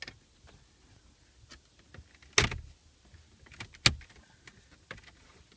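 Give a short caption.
Plastic retaining clips of a Kia Ceed's centre-console trim panel snapping loose as it is prised off with a plastic trim removal tool. There are about half a dozen sharp snaps.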